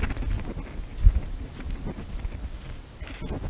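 Footsteps through grass and dry leaf litter: soft, irregular rustles and light thumps, with one heavier thump about a second in.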